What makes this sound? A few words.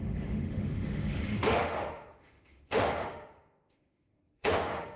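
pistol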